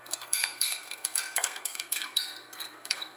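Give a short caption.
Home-kitchen cooking sounds: liquid poured and utensils clinking and scraping against a pan, a cup and glass jars.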